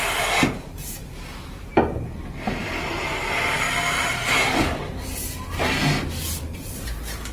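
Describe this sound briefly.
Hand sanding of a stained rounded wooden table edge.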